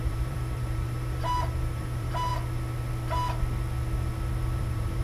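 Z-axis stepper motor of a Kudo3D Titan 1 resin printer lowering the build platform toward zero in short jogs: four brief whines about a second apart, each rising and falling in pitch, over a steady low hum.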